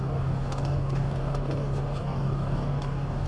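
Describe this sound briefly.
Vehicle engine running steadily with a constant low drone, driving slowly on a rough gravel track, with scattered light clicks and rattles.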